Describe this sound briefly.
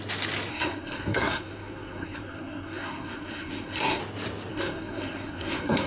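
Kitchen knife cutting through a crusty baked biscotti loaf on a wooden cutting board: a series of irregular crunching cuts and knocks of the blade against the board, some coming in quick pairs.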